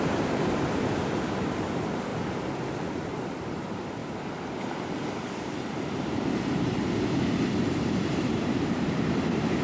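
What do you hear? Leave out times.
Ocean surf breaking on a rocky shore.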